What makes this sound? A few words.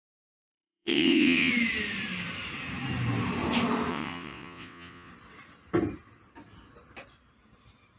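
jointer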